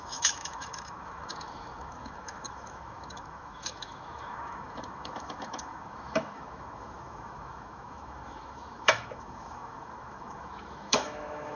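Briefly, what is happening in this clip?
Drill press running steadily.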